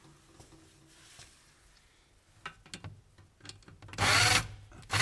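Milwaukee cordless drill/driver running on a freezer-liner screw in two short bursts about four and five seconds in, after a few light clicks from the bit being set to the screw.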